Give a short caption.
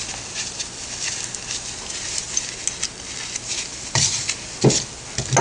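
Handling noise of a hand tool and small metal parts on a wooden table: scattered sharp clicks and knocks.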